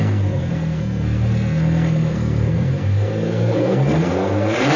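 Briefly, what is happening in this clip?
Volkswagen Passat B5's 1.8T turbocharged four-cylinder engine running loudly, through an exhaust whose silencer is due for repair. It runs steadily.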